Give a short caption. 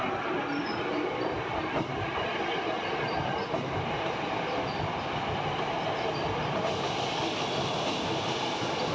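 Hankyu 7300-series electric commuter train running past along the platform.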